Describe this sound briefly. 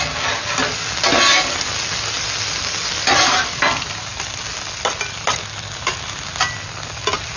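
Peas, carrots and onions sizzling on a hot flat-top griddle while two metal spatulas scrape and tap against the griddle top.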